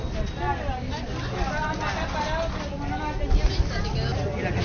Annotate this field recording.
All saturdays there is a vegetable market.